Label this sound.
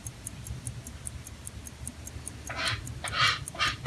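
watch movement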